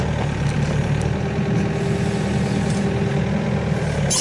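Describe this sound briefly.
Heavy diesel engines of a tracked snow groomer and a backhoe excavator running steadily at low speed, as the snowcat creeps onto its crawler tracks.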